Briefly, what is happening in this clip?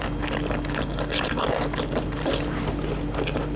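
Close-miked crunching bites and chewing of sauce-glazed Korean fried chicken (yangnyeom chicken).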